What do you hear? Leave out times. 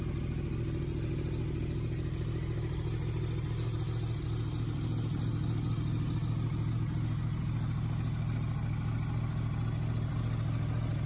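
Yamaha sport bike's engine idling steadily in neutral.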